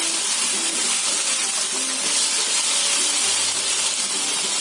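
Tofu and chicken wings sizzling steadily in a hot frying pan as they are stirred with a spatula.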